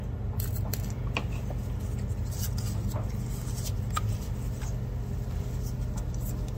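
Soldering a stained glass seam with a soldering iron and wire solder: faint scattered clicks and crackles over a steady low hum.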